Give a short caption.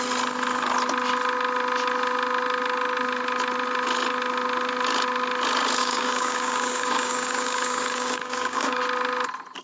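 Bench pillar drill motor running with a steady hum while an 8 mm brad point bit bores through a wooden broom handle.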